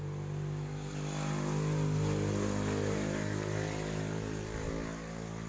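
A vehicle engine running steadily, getting louder to a peak about one and a half seconds in and then slowly fading, like a vehicle passing by.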